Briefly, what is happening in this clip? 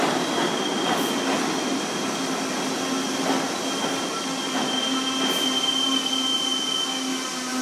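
R62A subway train pulling into an underground station.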